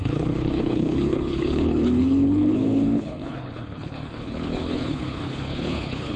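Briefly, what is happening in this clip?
Sherco SEF 450 single-cylinder four-stroke dirt-bike engine being ridden hard, revving up and easing off again and again as the throttle opens and closes.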